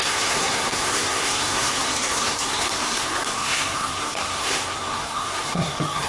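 Thin, freshly watered-down fish curry boiling in a pot over a full gas flame: a steady hiss with scattered small pops of bubbles bursting. Two soft knocks come close together near the end.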